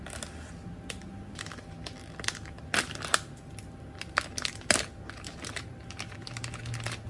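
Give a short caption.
Clear plastic wrapping crinkling and tearing as it is pulled off a black plastic food tray, in irregular sharp crackles.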